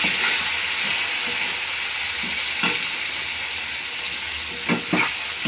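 Raw banana slices with onion and tomato sizzling steadily in oil in a kadai while a metal spoon stirs the chilli-powder masala through them, with a few sharp scrapes and knocks of the spoon against the pan in the second half.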